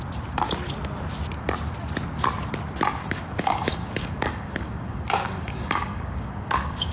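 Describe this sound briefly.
Pickleball rally.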